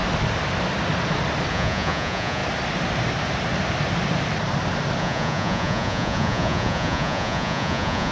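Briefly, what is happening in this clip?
Fountain jets splashing in a park: a steady hiss of falling water.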